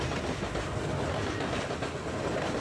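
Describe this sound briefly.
Freight train cars, mostly covered grain hoppers and tank cars, rolling past close at speed, with a steady run of wheel clacks over rail joints.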